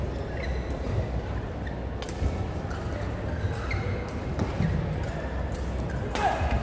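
Badminton rackets striking the shuttlecock a few times, with sneakers squeaking on the court over a steady crowd murmur; the loudest hit comes near the end.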